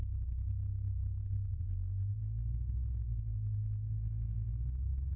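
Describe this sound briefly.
Low engine and road rumble of a Mazda6 heard from inside its cabin while driving, the engine note shifting in pitch a few times as the car changes speed.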